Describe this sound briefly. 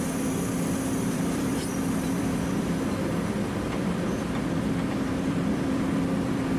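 Amtrak passenger train with stainless-steel cars running alongside the platform, its steady engine hum heard throughout.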